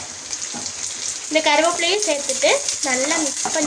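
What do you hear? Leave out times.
Chopped onions and green chillies sizzling in hot oil in a stainless steel kadai, with a steady hiss and scattered clicks and scrapes as a wooden spatula stirs them against the pan.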